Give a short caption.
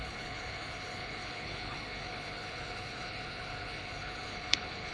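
Steady low hiss with a faint electrical hum and a few thin steady tones, room tone with no speech.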